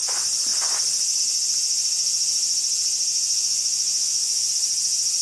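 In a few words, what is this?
cicada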